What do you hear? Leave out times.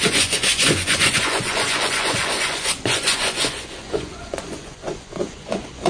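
Wooden-handled shoe brush scrubbing wet, lathered suede on a work boot in quick back-and-forth strokes.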